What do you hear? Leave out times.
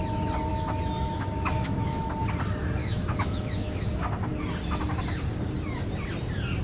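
A flock of babblers chattering as they feed.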